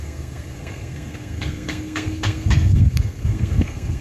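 Scattered, irregular light clicks and ticks over a low rumble on the microphone that grows louder about three seconds in.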